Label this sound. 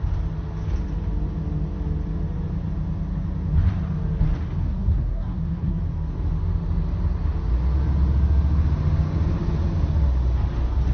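bus engine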